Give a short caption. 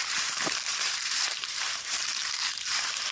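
A soft white pad in thin, crinkly white wrapping, squeezed and kneaded in the hand: a continuous crinkling rustle full of small crackles.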